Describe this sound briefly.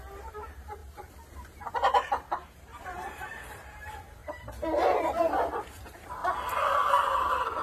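A flock of Ayam Cemani chickens clucking and calling.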